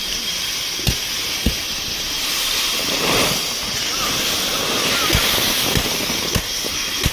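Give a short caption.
Sickle cutting through dry rice stalks: sharp, crisp snaps at irregular intervals over a steady high hiss.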